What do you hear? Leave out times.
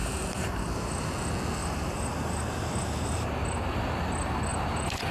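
Outdoor ambience: a steady low rumble.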